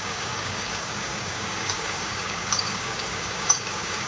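Vegetables sizzling steadily in a pot on a gas stove, with three light clinks of a spoon against a ceramic bowl as green peas are scraped in.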